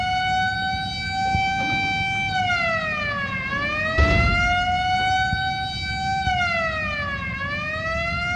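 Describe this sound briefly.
A siren wailing.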